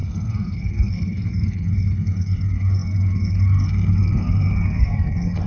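Engine of a Bowers Fly Baby light aircraft, a low steady drone that grows gradually louder as the plane approaches.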